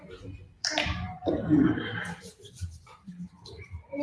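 A sudden sharp sound about a second in, followed by low, indistinct voices in the room.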